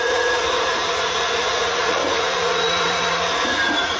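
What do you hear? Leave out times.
Stand mixer running a meat grinder attachment, grinding cooked ham.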